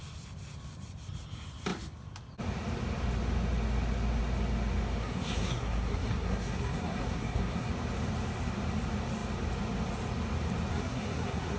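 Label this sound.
hose spray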